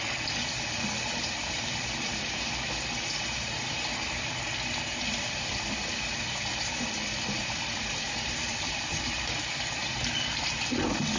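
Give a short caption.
Water running steadily from a faucet into a sink.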